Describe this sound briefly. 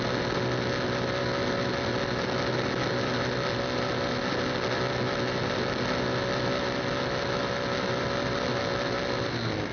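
Motorcycle engine running steadily at highway speed.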